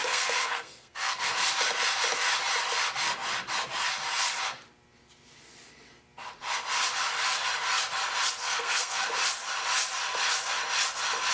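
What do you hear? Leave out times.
Cast-iron sole of an old Record trying plane being rubbed back and forth on wet/dry abrasive paper, a rough, rapid scraping stroke after stroke as the worn sole is lapped flat.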